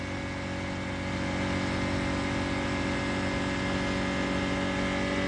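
BMW N52 inline-six engine running steadily above idle, getting slightly louder about a second or two in. The engine has a vacuum leak that shows as high fuel trims improving with revs, which the mechanic traces to a failed crankcase ventilation valve in the valve cover.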